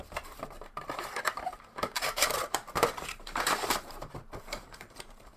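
Handling a Funko Pop vinyl figure and its cardboard window box: a clear plastic insert rustling and crinkling, with a run of light clicks and taps as the figure is packed back into the box.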